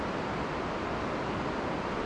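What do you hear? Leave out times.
Steady, even rush of a mountain river's flowing water.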